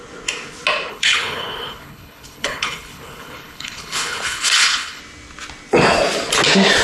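Light metal clicks and taps of an Allen key turning a bolt into an electric dirt bike's plastic base plate, with handling and scraping between strokes. Near the end comes a louder stretch of rustling and knocking.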